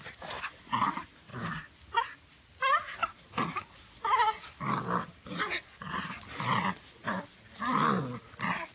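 Eight-week-old Belgian Malinois puppy growling in play, in short repeated bursts, while it bites and tugs on a towel.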